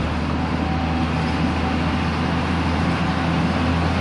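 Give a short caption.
A long rake of sugar cane bins rolling past on a narrow-gauge cane tramway, wheels clattering on the rails.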